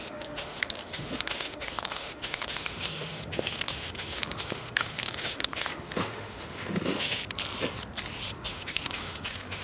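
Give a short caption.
Aerosol spray paint can fitted with a wide Big Shotty Ultra cap, hissing in repeated strokes of varying length with short breaks between them.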